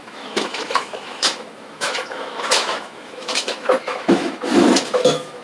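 Electrical cable being pulled by hand through holes drilled in wooden floor joists: irregular scraping and rustling as it drags through the wood, with scattered knocks.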